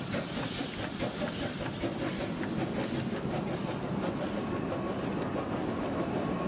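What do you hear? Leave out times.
Narrow-gauge steam locomotive chuffing as it pulls a train away.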